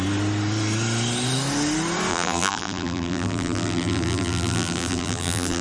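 Turbocharged side-by-side UTV engine accelerating hard, heard from the driver's seat. The revs climb, drop back about two and a half seconds in, then climb again until they fall back near the end.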